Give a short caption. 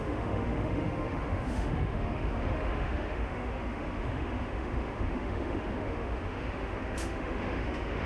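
Steady low rumble of wind buffeting the microphone, with a few faint sharp ticks spread through it.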